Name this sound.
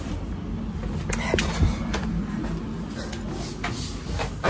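knocks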